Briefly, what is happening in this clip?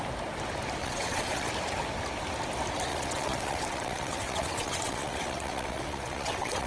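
Steady rushing of flowing river water, with a few faint clicks.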